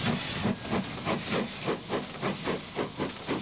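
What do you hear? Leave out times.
Steam locomotive working.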